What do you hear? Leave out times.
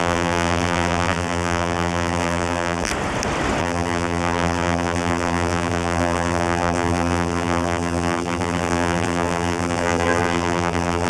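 Steady rush of running water, even and unbroken.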